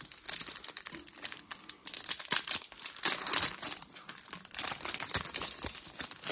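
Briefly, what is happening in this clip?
A foil Yu-Gi-Oh booster-pack wrapper crinkling and being torn open by hand.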